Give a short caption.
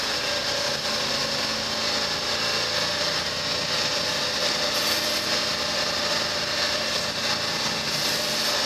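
A 44ft Motor Lifeboat's twin diesel engines running steadily under way, heard from inside the wheelhouse: an even drone with a constant hum and a broad hiss over it.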